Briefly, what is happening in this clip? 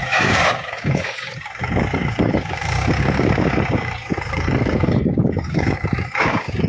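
Mahindra 475 tractor's diesel engine running under load as it hauls a fully loaded trailer of soil.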